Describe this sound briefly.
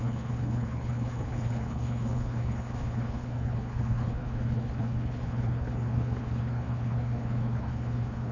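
Steady low machine hum with a faint high hiss over it, both constant throughout.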